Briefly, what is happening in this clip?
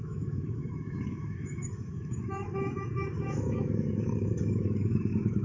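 Stream of small motorcycles and other road traffic crossing a railway level crossing, their engines running.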